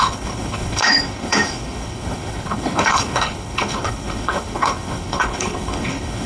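Scattered light metal clicks and clinks as a timing-belt idler pulley and its bolt are fitted by hand to the front of a Subaru engine. The two loudest clinks come about half a second in, and some ring briefly.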